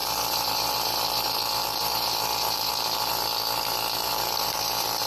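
Two-stage 6 CFM vacuum pump running steadily with its gas ballast valve open: a broad hiss of air drawn in through the ballast over the pump's rhythmic running. The open ballast lets the pump purge the water vapour it is pulling off the wet circuit board.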